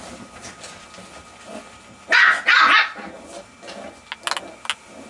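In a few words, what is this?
puppy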